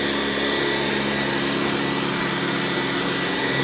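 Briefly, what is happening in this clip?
Hoover Convertible U4345 upright vacuum cleaner running steadily with a high whine.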